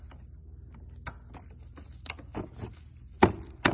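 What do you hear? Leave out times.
Scattered metallic clicks and knocks of a hand tool working the E8 inverted Torx bolts of a Mazdaspeed high-pressure fuel pump to break them loose.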